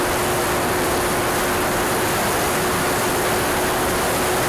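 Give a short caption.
Electric motor and propeller of an E-flite Timber RC plane running in flight, heard from a camera under its belly with loud wind rushing past.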